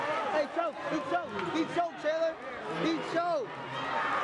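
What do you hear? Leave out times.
Live high school basketball game in a gym: a ball dribbling on the hardwood court, sneakers squeaking, and spectators talking and shouting, with the echo of a large hall.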